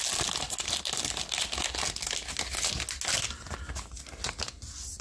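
Thin plastic penny sleeves crinkling and crackling as they are handled to sleeve a trading card. The sound is dense for the first three and a half seconds, then thins to scattered light ticks.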